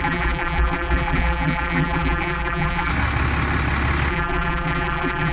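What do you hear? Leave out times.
New Flyer D60LF articulated diesel bus's engine running steadily at close range.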